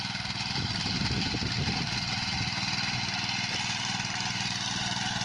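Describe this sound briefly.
Small engine of a walk-behind power weeder running steadily as it works down the crop row, growing steadily louder as it approaches.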